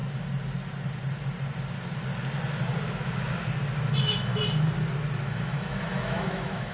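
Steady road-traffic noise, a low continuous hum with a hiss above it, and two short high beeps in quick succession about halfway through.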